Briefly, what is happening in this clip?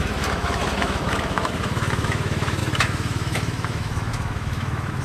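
A small motorbike engine running steadily, with scattered light clicks and rattles over it.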